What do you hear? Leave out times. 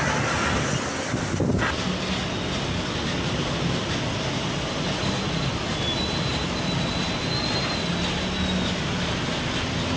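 Train running on its rails.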